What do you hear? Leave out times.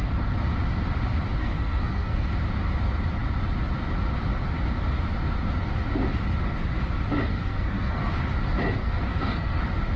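Electric commuter train running at speed, heard from inside at the front of the train. It makes a steady low rumble with a faint steady whine, and light clicks from the track come now and then.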